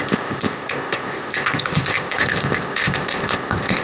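Typing on a computer keyboard: irregular key clicks, a few scattered at first, then quicker runs of keystrokes from about a second in.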